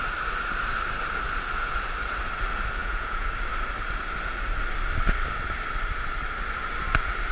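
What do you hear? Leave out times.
Steady rushing of a flooded whitewater river through rapids, with low wind rumble on the microphone. A few sharp clicks come late on.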